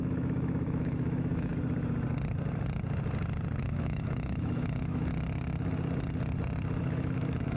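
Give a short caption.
Racing riding lawn mower engine running hard at close range, its pitch rising and falling slowly as the throttle changes through the corners, with other mowers running just ahead.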